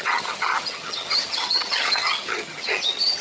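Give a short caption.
Dog panting through rough-and-tumble play with a young European badger, with uneven scuffling and rustling in the grass and short high chirps coming in clusters.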